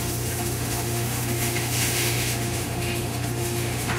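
Water pouring in a steady stream from a plastic measuring jug into a large stainless steel stockpot.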